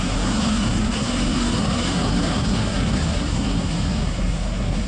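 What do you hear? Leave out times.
Diesel engines of a JCB 3DX backhoe loader and an Ashok Leyland tipper truck running close by, a loud steady engine hum.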